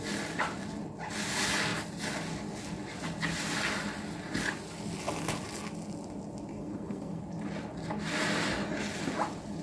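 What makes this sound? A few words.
sponge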